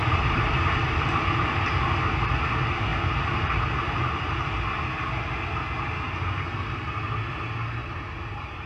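A steady, noisy low rumble with a hiss above it, slowly fading away over the last few seconds.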